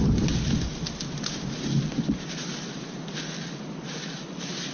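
Fern fronds and undergrowth rustling as they are pulled up and handled, in repeated short bursts, with a few sharp clicks in the first second and a half.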